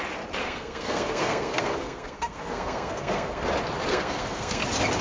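Road train truck on the move: a rough, noisy rumble of engine and tyres with a clatter of short rattles.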